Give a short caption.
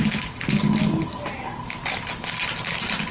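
Thin plastic wrapper crinkling and crackling as fingers work a small packet open. The quick crackles come in two clusters.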